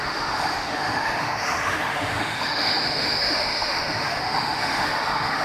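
Rain-swollen floodwater rushing fast down a channel: a steady rush of running water. A thin, high steady whine joins it about two and a half seconds in.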